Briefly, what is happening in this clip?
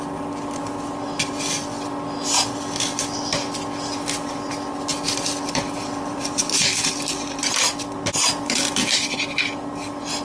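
A chef's knife halving, peeling and chopping an onion on a wooden cutting board: irregular sharp taps of the blade on the board and crunches of onion, coming in clusters, over a steady background hum.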